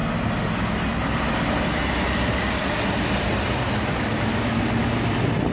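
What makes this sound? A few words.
diesel locomotive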